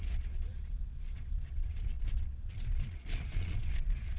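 Steady low rumble of wind buffeting the microphone aboard a boat at sea, with an uneven hiss of sea water washing along the hull. The hiss swells briefly a little past two and a half seconds in.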